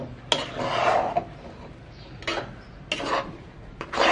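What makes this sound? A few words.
spatula stirring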